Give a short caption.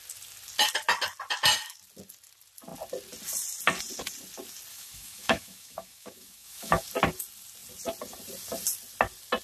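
Vegetables sizzling in oil in a pan while a wooden spatula stirs and scrapes, giving frequent sharp knocks against the pan.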